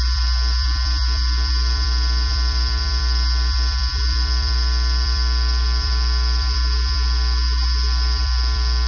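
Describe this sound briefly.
Steady electrical buzz.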